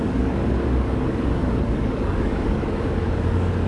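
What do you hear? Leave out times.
Steady rumble of city traffic.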